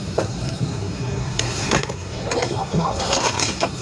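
A few sharp knocks and clatters of gear and a bamboo pole being handled against the wooden boat, over a low steady hum. Faint voices in the background near the middle.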